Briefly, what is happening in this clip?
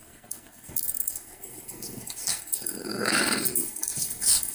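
A small dog pawing and nosing at a blanket on a bed, giving short scratching and rustling sounds.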